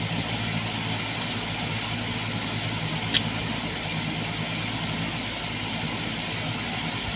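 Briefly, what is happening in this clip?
A steady low mechanical hum, like a motor running, throughout, with a few single sharp clicks scattered through it while a person chews fruit.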